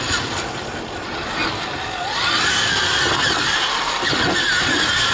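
Electric R/C monster trucks racing on dirt, their motors whining with the pitch climbing from about two seconds in as they accelerate. Sharp knocks of the trucks landing off jumps come about four and five seconds in.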